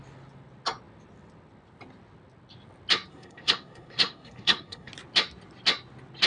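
Push-button piezo igniter of a Weber Q2000 propane grill clicking: one snap about half a second in, then seven quick snaps about every half second. No flame catches, because the gas has not yet been turned on.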